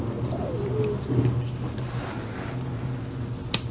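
Near-quiet workbench with a few faint ticks, then one sharp snip about three and a half seconds in: flush cutters clipping a component lead on a transistor radio's circuit board.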